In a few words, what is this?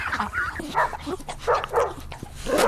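parrot, duck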